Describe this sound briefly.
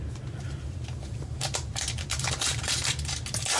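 Wrapper of a Bowman baseball card pack crinkling and tearing as it is handled and opened by gloved hands.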